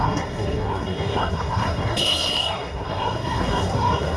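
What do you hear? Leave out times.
Crowded street market: many people talking at once.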